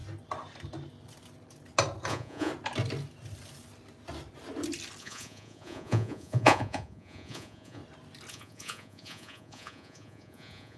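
Metal spoon stirring soup in a cooking pot: irregular scrapes and knocks against the pot with liquid sloshing, the loudest knocks about six and a half seconds in.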